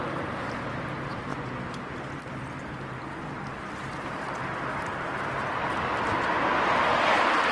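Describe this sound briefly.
Outdoor background dominated by road traffic.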